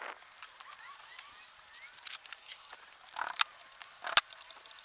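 Steel pick scraping and clicking in the rust-packed Allen-head bolt sockets of a hydraulic drive motor as the crud is dug out, with a few sharp ticks of metal on metal, the loudest near the end.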